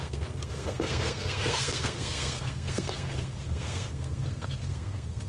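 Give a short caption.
A fabric drawstring backpack being handled: cloth rustling and rubbing, with a few light clicks, over a steady low hum.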